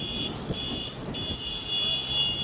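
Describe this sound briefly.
Car driving fast, with heavy road and wind noise. A high, steady, layered tone cuts in and out over long stretches.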